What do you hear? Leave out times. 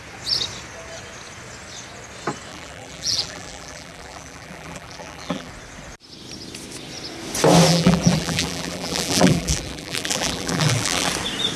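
Irregular knocks and clatter of handling on and around the parked articulated dump truck, in two spells.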